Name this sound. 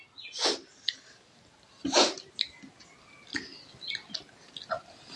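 cough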